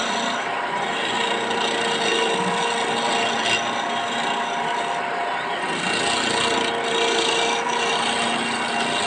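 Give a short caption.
Wood lathe running while a small hand chisel scrapes the spinning teak workpiece: a steady motor hum under an uneven, rasping scrape that swells and fades as the tool bites.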